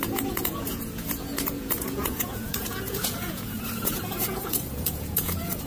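Bare hands scraping and crumbling dry soil and roots while digging around a purple yam tuber: a faint, irregular string of small scratchy clicks and crackles.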